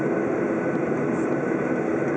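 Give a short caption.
Inside the cabin of a Boeing 737-800, its CFM56-7B turbofan engines running at taxi power: a steady rumble with a few steady high tones over it.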